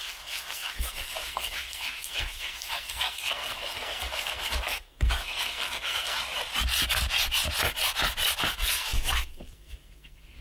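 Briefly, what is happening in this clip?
Hand rubbing and scrubbing on a leather covering.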